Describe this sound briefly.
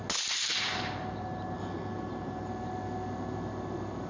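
A single gunshot.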